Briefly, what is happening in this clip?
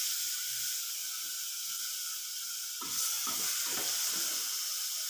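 Onions, tomatoes and whole spices sizzling steadily in hot oil in a pressure cooker pot, with a wooden spoon knocking and scraping against the pot as the mixture is stirred.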